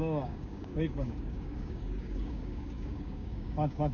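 Steady low rumble of a car's engine and tyres heard from inside the cabin while driving, with a man's voice breaking in briefly near the start and again near the end.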